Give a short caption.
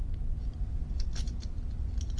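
Small metal lighter parts clicking and scratching as the snuffer and its ratchet arm are worked into place under the gears of an Evans Spitfire automatic lighter mechanism. A few faint ticks early.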